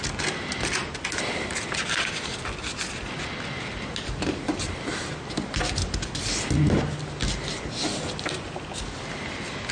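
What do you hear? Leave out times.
A 15 cm square sheet of paper crinkling and rustling as it is folded by hand into an origami crane, with short scraping sounds as creases are pressed flat and a few dull knocks against the mat.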